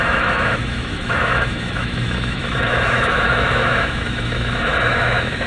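Static hiss from a handheld FM radio's speaker, rising and dropping in level several times as the satellite downlink fades in and out.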